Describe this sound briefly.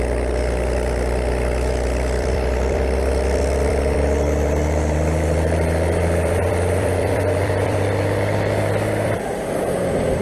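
David Brown 1694 tractor's turbocharged four-cylinder diesel engine running under way, with its turbo whistling.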